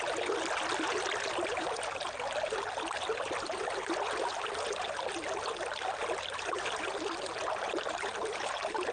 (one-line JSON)
{"title": "Mont-Saint-Guibert, Belgique - The river Orne", "date": "2016-04-10 15:50:00", "description": "Recording of the river Orne, in a pastoral scenery.\nAudioatalia binaural microphone used grouped and focused on the water.", "latitude": "50.63", "longitude": "4.63", "altitude": "99", "timezone": "Europe/Brussels"}